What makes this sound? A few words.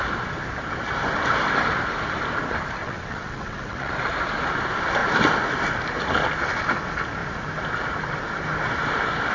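waves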